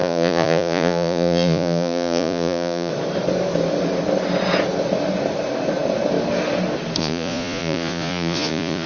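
Compressed-air paint spray gun hissing steadily as it sprays paint onto a car body panel, over a steady low mechanical hum, with a few light clicks.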